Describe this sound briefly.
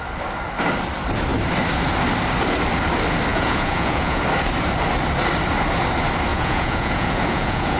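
Interior of a moving electric passenger train: wheels clattering over the rail joints.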